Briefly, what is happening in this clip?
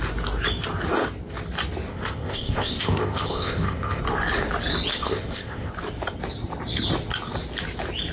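Close-miked chewing and biting of pork pickle, rice and a green chilli eaten by hand: rapid wet mouth clicks and crunches.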